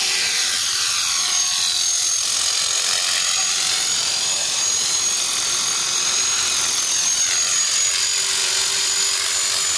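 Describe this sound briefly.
Align T-Rex 450 electric RC helicopter hovering and flying: a steady high whine from its brushless motor and gears over the rush of the rotor blades, wavering slightly in pitch and swirling in tone as the helicopter moves about.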